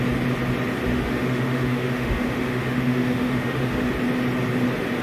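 A steady background hum with hiss, unchanging throughout.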